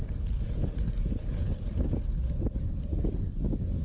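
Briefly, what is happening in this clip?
Wind buffeting the camera microphone of a mountain bike riding fast on a rough dirt track, a steady low rumble with frequent small knocks and rattles from the bike and tyres going over the bumpy ground.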